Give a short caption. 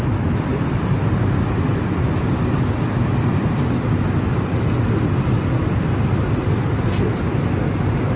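Steady low rumble of a jet airliner's cabin in flight, engine and air noise.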